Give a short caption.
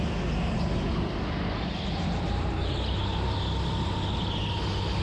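Go-kart engine running hard through a lap, heard from onboard the kart, its pitch rising and falling as the driver works the throttle through the corners.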